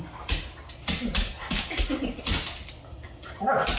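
Doberman making short vocal sounds while play-fighting, mixed with sharp taps and scuffs on a hardwood floor, with one louder cry near the end.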